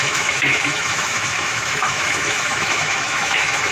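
Tamarind pulp cooking down in oil in a pan, with a faint steady sizzle and occasional small pops. The sharpest pop comes about half a second in.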